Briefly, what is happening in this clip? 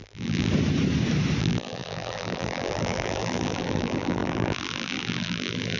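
Wind rushing over the microphone outdoors.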